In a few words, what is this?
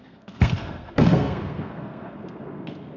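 fireworks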